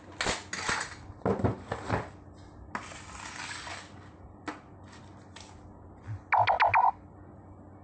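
Packing items being handled on a tiled floor: a series of sharp knocks as a tape dispenser and package are set down on the tiles, then about a second of scraping as a small white box is slid across the floor. Near the end there is a short, rapid, squeaky chatter of about six pulses.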